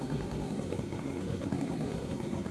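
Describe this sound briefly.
A Dolpima BK-3A two-stroke chainsaw engine idling steadily on the ground while its carburettor is adjusted with a screwdriver.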